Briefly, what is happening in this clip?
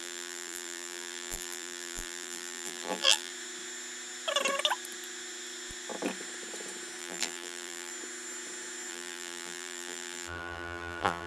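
Scattered sharp clicks and snaps of hand work on a circuit board: side cutters snipping off component leads and tools tapping the PCB. Under them runs a steady electrical hum.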